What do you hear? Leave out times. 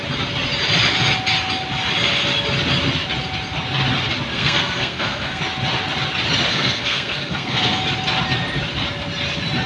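Container freight train rolling past, its wagon wheels clattering and rumbling over the rails. Over it, a level crossing's warning alarm sounds a regular alternating two-note tone.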